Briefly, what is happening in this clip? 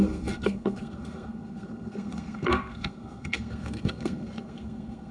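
Small metallic clicks and taps as hands and a tool work the turbo's vane actuator rod and linkage.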